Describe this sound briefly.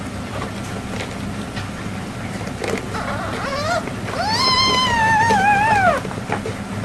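A newborn kitten mewing.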